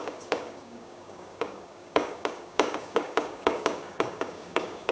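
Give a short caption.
Chalk tapping against a chalkboard as characters are written.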